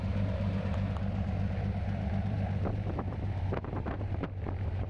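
Light single-engine high-wing plane's piston engine idling on the ground with its propeller turning: a loud, steady low hum. From about three seconds in, gusts of propeller wash buffet the microphone.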